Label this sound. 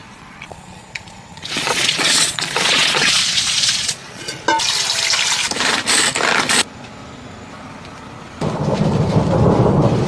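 pouring water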